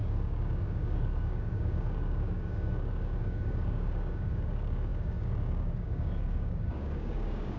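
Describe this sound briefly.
Rescue boat under way at sea.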